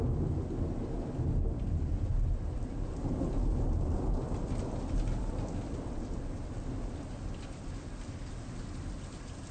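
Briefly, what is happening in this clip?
Heavy rain falling steadily with two long peals of thunder.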